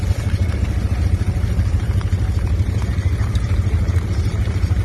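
ATV engine idling steadily, close to the microphone, with a fast even low rumble.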